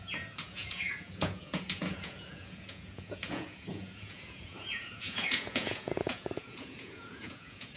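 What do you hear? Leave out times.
Wood fire of thin dry twigs crackling: irregular sharp pops and snaps, some loud and some faint, coming in quick clusters at times. A few faint short chirps sound now and then.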